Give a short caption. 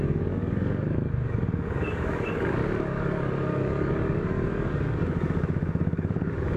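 Motorcycle engine running with a steady, even beat, its pitch rising and falling a little.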